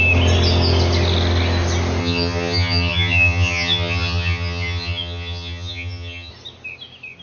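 Background nature-ambience track: many short bird chirps over a low steady hum, the whole fading out gradually to silence by the end.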